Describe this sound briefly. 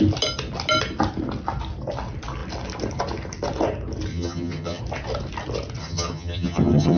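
Two dogs eating rice off plates: chewing and licking, with many short clicks as tongues and muzzles knock the plates, and a few louder scrapes of the plates.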